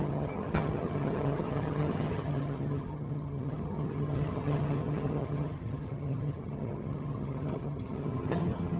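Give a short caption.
Open-top tourist rail cart (the Amaterasu Railway "super cart") running along the track across a steel railway bridge: a steady low rumble of wheels and motor, with a few sharp clicks from the wheels on the rails.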